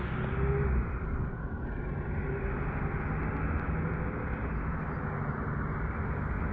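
Running noise of a GAZelle Next minibus heard from inside the passenger cabin as it drives: a steady low engine hum over road and tyre noise.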